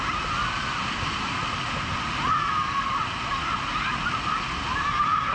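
Heavy, muddy floodwater from a swollen waterfall pouring and splashing down onto people in a steady, loud rush, with high wavering voices yelling over it.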